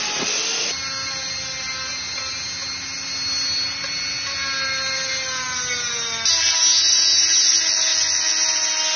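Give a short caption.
Angle grinder fitted with a flap disc grinding rust off a steel axe head: steady motor whine under a loud grinding hiss.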